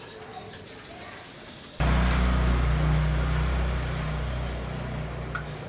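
A loud, steady motor hum with a rushing noise starts suddenly about two seconds in, then slowly fades.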